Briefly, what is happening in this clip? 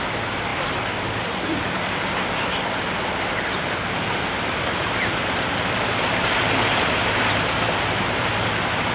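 Water washing against a rocky shore, under the low steady hum of a large tanker's engine as the ship passes.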